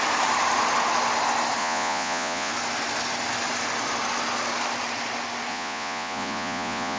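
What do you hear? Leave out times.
Marx Commodore Vanderbilt tinplate toy locomotive running on three-rail tin track with a long string of tin lithographed cars: a continuous motor whir and rattle of metal wheels on the rails over a steady low hum. It swells louder several times as the train passes close by.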